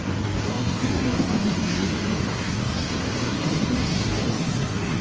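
Steady low background rumble with no distinct event and no monkey calls.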